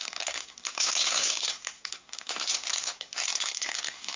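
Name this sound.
plastic wrapper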